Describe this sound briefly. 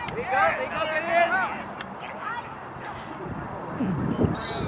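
Lacrosse players and sideline spectators shouting and calling out, several voices overlapping.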